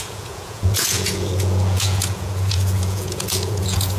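A gas-blowback airsoft rifle (KWA LM4) fires one sharp shot about a second in, followed by a few lighter clicks and rattles. A steady low drone runs underneath from that point on.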